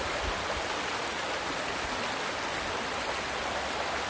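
Creek water flowing over rocks, a steady rush.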